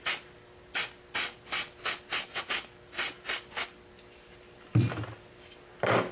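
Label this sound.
spray paint can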